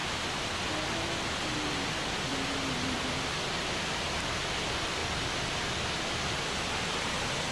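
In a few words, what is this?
waterfall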